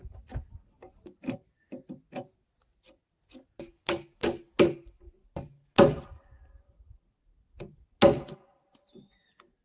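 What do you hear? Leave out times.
Hand chisel being struck and driven into a softwood timber joint: a string of sharp, irregular knocks, some with a brief metallic ring.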